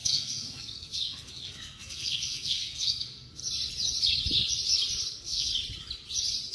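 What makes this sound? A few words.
bird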